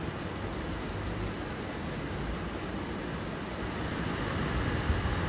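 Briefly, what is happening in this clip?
Heavy rain pouring onto paving, with rainwater gushing and splashing from a downpipe outlet onto brick pavers.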